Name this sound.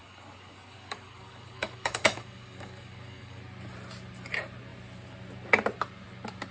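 drill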